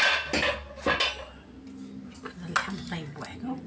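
Metal cooking pot and its lid clanking as they are handled and the lid is lifted off: a cluster of sharp knocks in the first second, then a few more near the end.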